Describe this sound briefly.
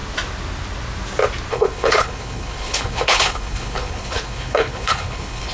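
Screwdriver clicking and scraping inside a Mossberg 500 shotgun stock as the stock bolt is unscrewed: scattered light clicks.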